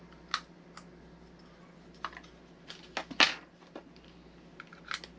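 Small plastic clicks and taps as AAA batteries are handled and pressed into the slots of a hard plastic battery storage case, about half a dozen scattered clicks with a louder knock about three and a half seconds in.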